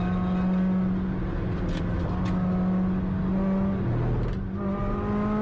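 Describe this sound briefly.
Supercharged Mazda MX-5's four-cylinder engine driven hard on track, heard inside the cabin. The engine note climbs under full throttle and drops sharply at each gear change, several times over, with the revs falling off briefly before it pulls again.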